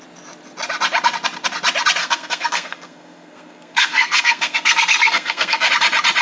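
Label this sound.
file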